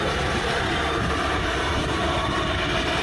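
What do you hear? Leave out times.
Kubota tractor's diesel engine running steadily, with a dense mechanical drone.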